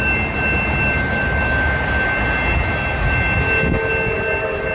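Grade-crossing warning bell ringing steadily as the crossing gates come down, over a low rumble. About three and a half seconds in, a train horn begins to sound, with a brief thump just after it starts.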